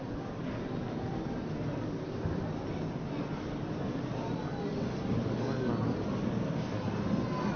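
Busy airport terminal ambience: many travellers talking indistinctly at once, with footsteps and the rumble of wheeled suitcases rolling across the hard floor.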